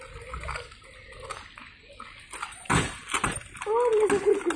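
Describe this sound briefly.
Stunt scooter clattering on asphalt as it is ridden and turned, with scattered sharp clacks from the deck and wheels.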